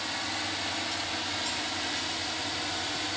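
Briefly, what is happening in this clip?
Massey Ferguson 7618's six-cylinder diesel engine running steadily under load as the tractor pulls a five-furrow reversible plough, its pitch drifting slightly up and down.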